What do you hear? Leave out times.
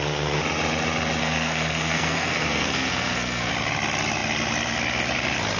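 Diesel engines of a Mahindra 585 DI XP Plus tractor hauling a trolley heaped with soil through sand, with a Mahindra Arjun 555 pushing from behind, both working under heavy load.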